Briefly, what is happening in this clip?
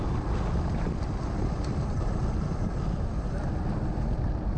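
Steady wind rush buffeting the microphone of a camera on a moving bicycle.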